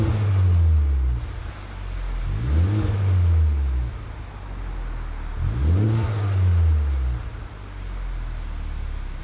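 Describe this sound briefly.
A Honda Civic Type R's 2-litre VTEC turbocharged four-cylinder engine is heard through its tri-exit exhaust.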